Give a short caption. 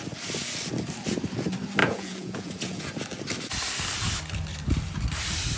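Styrofoam packing blocks scraping and rubbing against the cardboard box as they are pulled out by hand.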